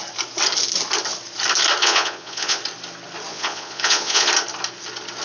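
Irregular clattering, knocking and scraping as an extension ladder is shifted and set against a stucco wall.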